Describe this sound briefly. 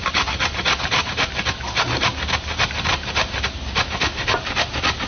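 Peeled carrot grated on the coarse side of a stainless steel grater.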